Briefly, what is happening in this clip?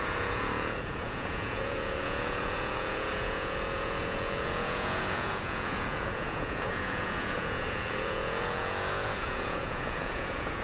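KTM 990 Super Duke's V-twin engine, heard from on the bike, repeatedly climbing in pitch under acceleration and dropping back at gear changes and for the bends, under steady wind rush on the microphone.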